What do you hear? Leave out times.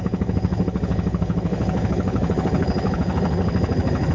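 Helicopter rotor and engine noise heard from on board, a steady drone with a fast pulsing beat.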